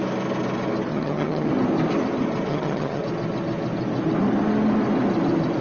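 Farm tractor engine running steadily at low speed while the tractor eases a loaded rear-mounted earth scoop over the ground.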